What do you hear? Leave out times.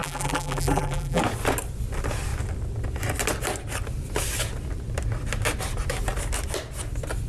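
Cardboard box and clear plastic packaging being opened and handled: irregular crinkling, scraping and clicking of plastic and cardboard as a charging pad is worked out of its tray.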